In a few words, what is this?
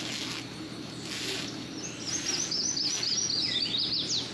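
bird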